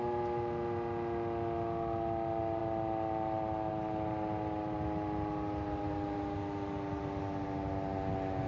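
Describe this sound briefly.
GCS Model 3 outdoor warning siren winding down after its steady alert: its chord of tones slides slowly lower and fades as the rotor coasts down. A steady low rumble runs underneath.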